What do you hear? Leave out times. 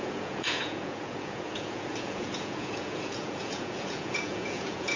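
Wire whisk beating maida-and-curd jalebi batter in a stainless steel bowl: a steady stirring noise.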